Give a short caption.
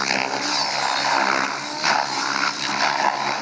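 Thunder Tiger Raptor E700 electric RC helicopter in 3D aerobatic flight: the motor whine and main rotor blades buzzing and whooshing, pitch rising and falling as it swoops back and forth.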